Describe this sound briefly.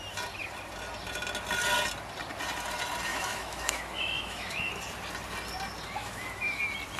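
Small birds chirping in short, repeated calls over a steady low rumble of outdoor background.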